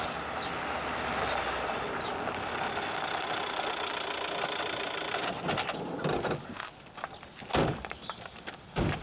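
A small van's engine runs as it rolls up a gravel lane and stops. It is followed by three sharp bangs, the loudest about seven and a half seconds in, as the van's front and sliding doors are thrown open.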